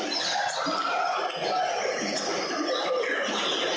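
Steady background hiss, even and unchanging, with faint indistinct wavering sounds in it.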